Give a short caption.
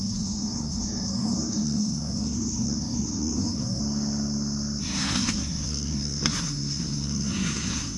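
Steady high-pitched chorus of insects trilling in the forest, over a steady low hum.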